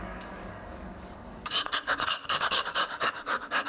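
Rapid, rhythmic panting that starts a little under two seconds in, about five quick breaths a second, and cuts off abruptly at the end.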